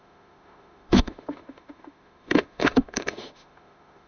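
A child makes a few loud, sharp, clipped sounds right at the webcam microphone: one about a second in, then three quick ones about a quarter second apart near the end.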